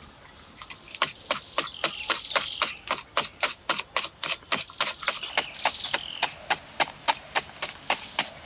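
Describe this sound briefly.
Water trickling from a small fountain spout.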